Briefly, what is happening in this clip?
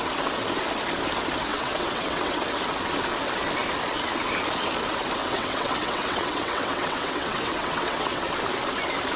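Steady sound of running stream water.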